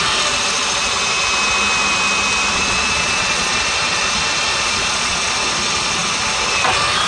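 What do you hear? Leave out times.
Cordless drill running steadily with a thin motor whine, boring through a small metal plate held in a jig.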